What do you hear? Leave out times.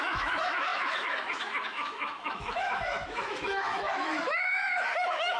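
Several people laughing hard together, opening with high, wavering whoops before breaking into steady laughter.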